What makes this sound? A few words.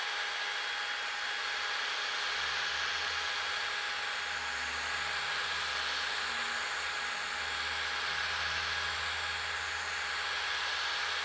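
drill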